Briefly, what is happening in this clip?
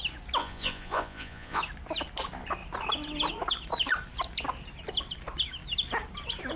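Native chicken chicks peeping nonstop in quick, high, falling chirps, with hens clucking among them. Sharp taps of beaks pecking grain off a concrete floor come throughout.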